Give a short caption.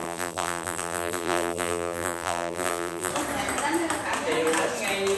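Table tennis ball rallied forehand to forehand: a steady run of sharp clicks as the ball strikes the paddles and bounces on the table. Voices talk in the background.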